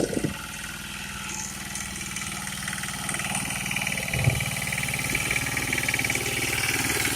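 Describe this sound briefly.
Greaves power weeder's single-cylinder engine running steadily as the walk-behind tiller churns wet soil, growing louder as it comes closer.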